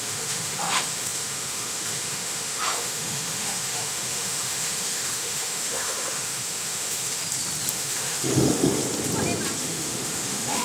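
Steady rain falling on a shallow puddle and the ground around it. About eight and a half seconds in, a louder low rumble rises for a second or two.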